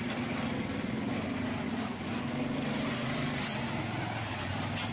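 Small step-through motorbike engines running as the bikes pull away, a steady engine note whose pitch drops and shifts a little partway through.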